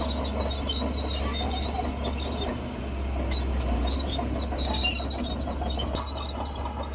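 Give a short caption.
Steel crawler tracks of a heavy tracked earthmoving machine squealing and clanking over the steady low rumble of its diesel engine.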